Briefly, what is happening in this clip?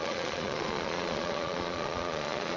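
Onboard sound of a Sodi rental kart's four-stroke engine rising and falling in pitch as it accelerates and lifts through corners.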